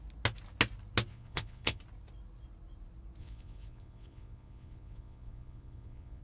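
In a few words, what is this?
stone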